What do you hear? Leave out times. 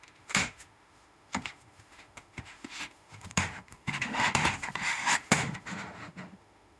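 Plastic DVD and Blu-ray cases being handled and turned over: a run of sharp clicks and taps.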